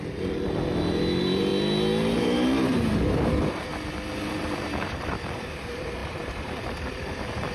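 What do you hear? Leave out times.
KTM motorcycle engine accelerating through the gears.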